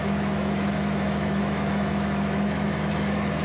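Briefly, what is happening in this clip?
Kubota compact tractor's diesel engine running steadily with its rotary brush cutter engaged.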